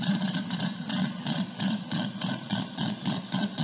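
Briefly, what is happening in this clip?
An engine running steadily.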